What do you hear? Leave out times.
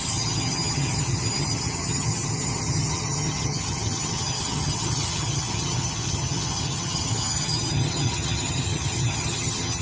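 BAE Hawk jet's turbofan engine running steadily at a constant level, with a high-pitched whine over a low rumble.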